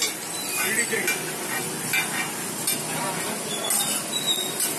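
Metal spatula clinking and scraping against a flat iron griddle as set dosas are loosened and turned, with several sharp, irregularly spaced clinks.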